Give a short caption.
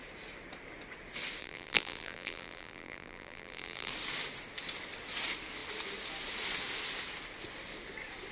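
Sugarcane being cut: dry leaves and stalks rustling in bursts, with a few sharp chops or cracks.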